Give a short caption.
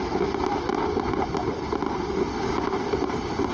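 Fireworks launched from the ground going off non-stop: a dense, continuous crackle of many rapid pops and bangs as columns of sparks shoot up and burst.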